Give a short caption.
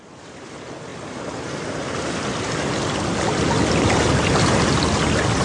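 Water heard through a camera held underwater.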